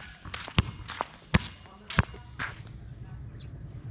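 Five sharp knocks or slaps in the first three seconds, less than a second apart. A steady low hum sets in about three seconds in.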